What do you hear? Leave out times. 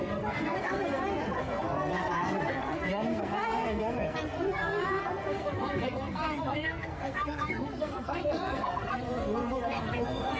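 Speech only: several people talking over one another, a crowd's chatter.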